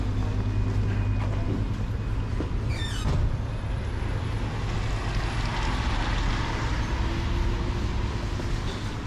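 Road traffic on the street outside the station: a steady low engine hum, with a vehicle's tyre noise swelling and fading mid-way. A short, loud hiss comes about three seconds in.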